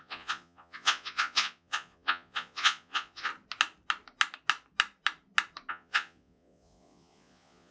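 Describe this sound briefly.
Steel spoon clinking against a ceramic bowl while whisking gram-flour batter.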